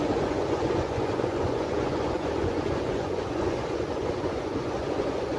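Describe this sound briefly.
Sea surf.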